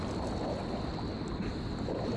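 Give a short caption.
Steady rushing of a flowing river mixed with wind on the phone's microphone, with a few faint clicks from the phone being handled.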